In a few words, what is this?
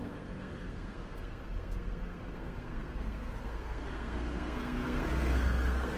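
siren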